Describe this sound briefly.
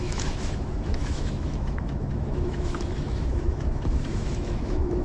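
Steady low wind rumble on the microphone, with a faint hum from the boat's bow-mounted electric trolling motor.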